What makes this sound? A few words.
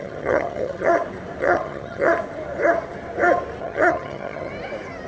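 dog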